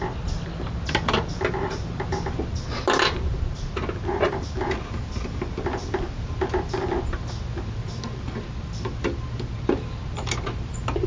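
Scattered small clicks and taps of hands working on a lawnmower engine's controls and cable, with two sharper knocks, one about three seconds in and one near the end.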